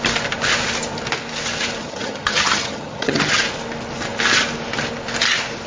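Bare hands tossing and squishing seasoned raw chicken pieces on a metal sheet pan: an irregular run of wet squelches and small clicks. A faint steady hum runs underneath.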